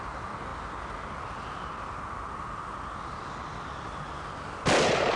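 A steady rushing drone whose pitch slowly slides up and down, broken a little over four and a half seconds in by one sudden, very loud bang that dies away over about a second and a half.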